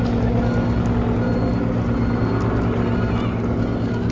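A vehicle engine running steadily, a low hum with a steady pitch, with a few faint short beeps now and then.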